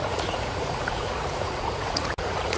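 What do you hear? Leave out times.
Shallow stream water running over rocks, a steady rushing babble.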